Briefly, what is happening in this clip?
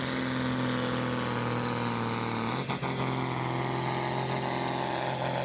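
A modified John Deere 4850 pulling tractor's diesel engine running at full load as it drags the weight sled, holding a steady note.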